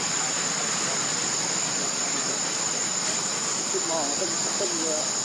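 A steady high-pitched insect chorus, crickets or cicadas, with a few faint short pitched calls about three and a half seconds in.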